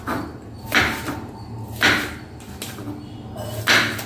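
Kitchen knife slicing okra on a wooden cutting board: three sharp knocks of the blade against the board, with a few lighter taps between.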